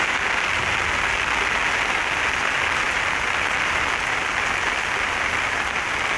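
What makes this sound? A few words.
rain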